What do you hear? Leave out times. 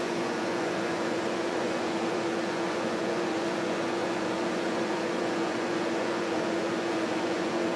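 Shop vac running inside an acoustically treated enclosure cabinet: a steady low rumble with a constant hum, the high-pitched whine of the vacuum muffled away.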